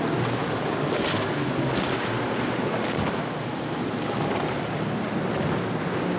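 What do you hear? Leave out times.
Twin Yamaha 300 outboard motors on a center-console boat running at speed, with water rushing and splashing off the hull and wind buffeting the microphone.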